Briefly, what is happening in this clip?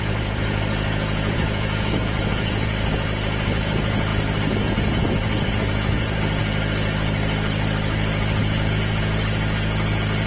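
Boat engine running steadily under way, heard on board: a constant low drone with a thin high whine above it.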